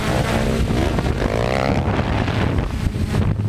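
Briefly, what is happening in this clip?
Quadcopter's motors and propellers running steadily, heard from the camera on board, with a constant hum whose higher tones waver up and down as the drone manoeuvres.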